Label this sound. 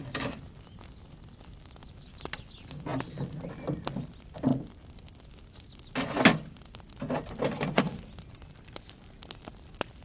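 cookware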